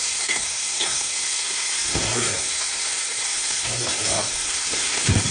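Strips of pork fillet sizzling and frying in hot oil in a stainless steel saucepan, spattering a little as the meat gives off its juice. Metal tongs click against the pan a few times as the pieces are turned, and a low knock sounds near the end.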